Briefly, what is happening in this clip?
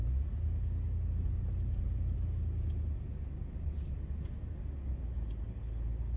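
GMC plow truck's engine running as the truck pulls away and drives down the road, heard from inside the cab, with a low rumble that swells and eases several times.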